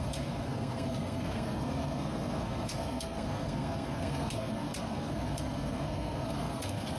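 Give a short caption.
Metal spatula scraping and tapping on a large flat dosa griddle as dosas are lifted and folded, giving irregular sharp clicks over a steady low rumble.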